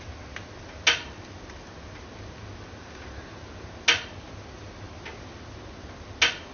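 Logs burning in a closed wood stove, crackling: three sharp pops two to three seconds apart, with a few fainter ticks between them, over a faint steady hiss.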